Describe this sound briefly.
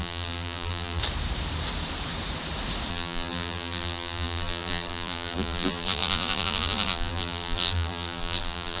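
Gloved hands handling a heavy rusty metal find on a concrete ledge: a few light knocks.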